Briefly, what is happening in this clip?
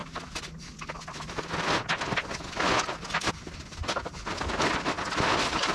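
Plastic tarps rustling and crackling as they are pulled down off their hooks and dropped.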